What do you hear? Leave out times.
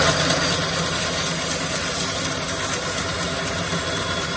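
Sawmill band saw running steadily while a timber is pushed through it, a continuous machine drone.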